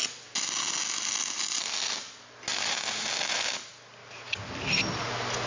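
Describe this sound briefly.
MIG welding arc running hard-facing wire, crackling and sizzling as beads are laid on steel.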